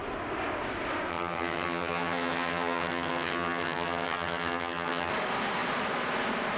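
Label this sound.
jet aircraft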